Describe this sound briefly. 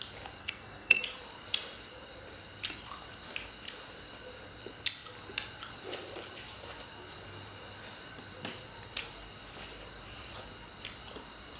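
Chopsticks and spoons clicking and scraping against plates and bowls in short, irregular sharp clicks, with chewing of papaya salad between them.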